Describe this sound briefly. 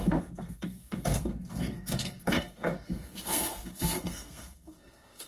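Tools clinking and knocking as they are handled.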